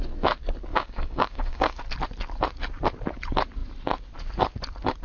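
Close-miked chewing of spicy noodles: a quick noodle slurp right at the start, then a steady run of wet mouth clicks and smacks, about three or four a second.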